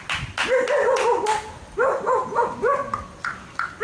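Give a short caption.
Dogs barking in short bursts.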